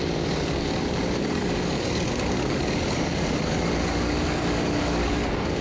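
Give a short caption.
Go-kart engine running hard throughout, its pitch rising and falling as the throttle is worked, over a heavy low rumble.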